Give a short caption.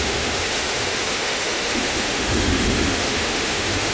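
Heavy rain falling steadily, with thunder rumbling several times.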